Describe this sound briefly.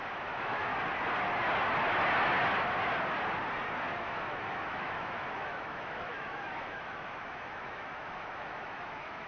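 Boxing crowd noise on an old fight-film soundtrack.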